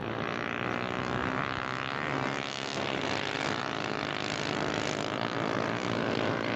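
Motorcycle engine running steadily under way, with a rushing noise over it and a brief rise in pitch near the end.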